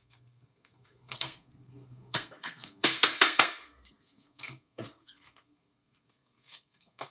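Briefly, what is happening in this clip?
Small objects being handled on a tabletop: scattered clicks and taps.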